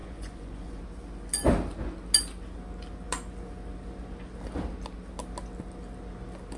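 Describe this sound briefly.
Someone eating instant noodles: slurping and chewing, with metal chopsticks clicking against a ceramic bowl.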